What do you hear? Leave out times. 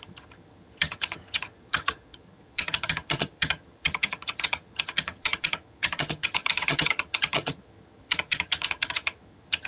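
Typing on a computer keyboard: runs of quick keystrokes.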